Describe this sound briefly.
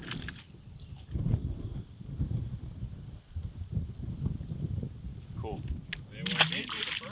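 Wind buffeting the microphone in a steady low rumble.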